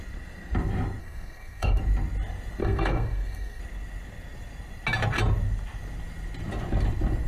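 Stainless steel canteen cups and a lid clinking and knocking against each other and the camp stove's grate as they are handled: about half a dozen separate metal strikes with short ringing, the loudest about two, three and five seconds in.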